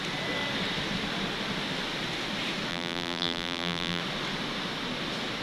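Steady, even background hiss of outdoor ambience, with no distinct knocks, strokes or voices standing out.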